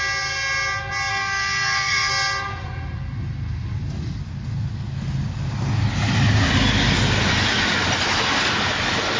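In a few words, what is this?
train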